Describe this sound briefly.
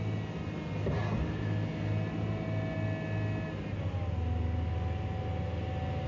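Wheel loader's diesel engine working hard, its low drone rising and falling as it scoops and dumps leaves, with hydraulic whine and a few sharp clanks of the bucket.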